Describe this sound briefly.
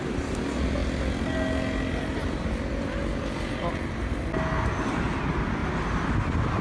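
Road traffic at a busy city intersection: cars and vans passing with a steady low rumble, with people's voices in the background.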